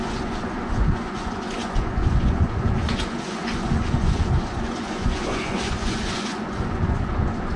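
Clear plastic wrapping on a fishing rod crinkling and rustling as the rod is handled, over an uneven low rumble.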